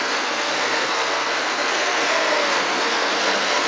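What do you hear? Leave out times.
Steady rushing noise of a motorboat under way towing a board, its engine running and water spraying and hissing past.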